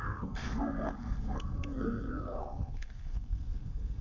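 Drawn-out, wordless, animal-like vocal calls whose pitch swoops up and down, over a low rumble of wind on the microphone. A few short clicks follow in the second half.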